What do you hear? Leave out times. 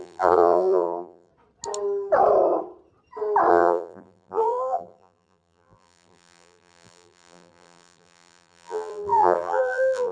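American Foxhounds baying: a run of loud, pitched howling calls.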